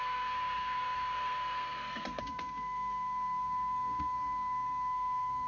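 Steady test tone from a signal generator, received and demodulated by a DNT M40 FM CB radio and played through its speaker while its receiver is aligned. A hiss behind the tone dies away about two seconds in with a few faint clicks, leaving a clean, pure tone.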